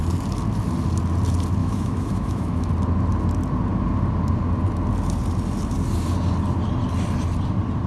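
Short spells of light rustling and crackling as a hand handles a courgette plant's flower buds and leaves, over a steady low hum.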